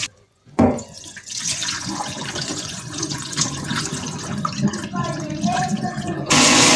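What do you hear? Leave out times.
Tap water running into a rice cooker's pot in a stainless steel sink while a hand swishes rice grains in it to rinse them.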